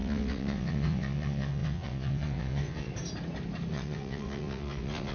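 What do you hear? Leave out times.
Dump truck's diesel engine running steadily, with a rhythmic diesel clatter over its low drone.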